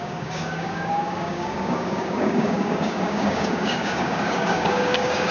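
Docklands Light Railway train accelerating: the whine from its electric traction motors rises steadily in pitch, while the rumble and rattle of the running gear grow louder.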